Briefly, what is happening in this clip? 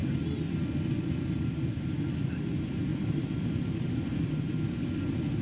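Cabin noise inside a Boeing 777-200 airliner in flight: the even, low drone of its engines and the rush of air past the fuselage, with a faint thin steady tone above it.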